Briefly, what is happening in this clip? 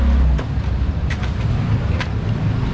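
Busy road traffic: vehicle engines running and passing.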